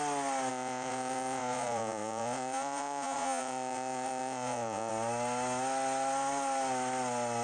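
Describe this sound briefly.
Stihl MS 210 two-stroke chainsaw revving up to full throttle and cutting into a tree trunk.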